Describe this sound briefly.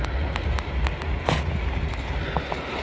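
Steady rolling noise of a bicycle ride on asphalt, heard from a moving bike.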